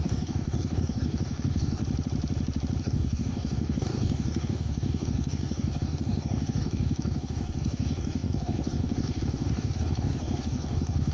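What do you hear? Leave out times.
Honda CRF 250 Rally's single-cylinder engine idling steadily, picked up close from a phone mounted on its handlebars.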